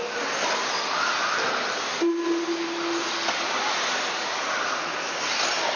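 Electric RC trucks racing on a dirt track: motor whines rise and fall over a steady hiss of tyres and running gear. A steady low tone sounds for about a second, a third of the way in.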